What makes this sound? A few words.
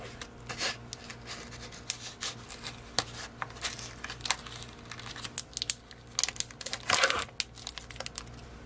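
plastic wrapper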